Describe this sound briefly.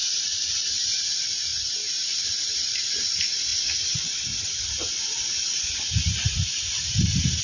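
Steady high hiss of compressed air from a CNC router's pneumatic auto-loader, its vacuum suction cups lifting a sheet of board.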